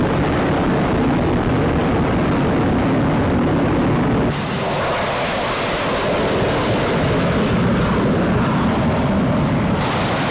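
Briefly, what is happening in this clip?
Jet fighter engines at high power on a carrier flight deck: a steady, full-range rushing noise with no distinct tones, shifting in tone abruptly several times.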